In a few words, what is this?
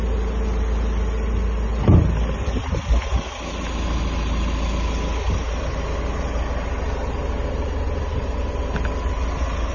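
van door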